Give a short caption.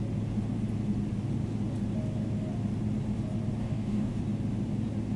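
Steady low hum inside the cabin of a Boeing 777-300ER parked at the gate.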